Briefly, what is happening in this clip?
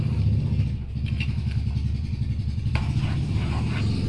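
A steel spoon stirring and scraping chicken and spice masala in an aluminium pot, with a couple of sharp clinks against the metal. Underneath is a steady low rumble like an idling engine.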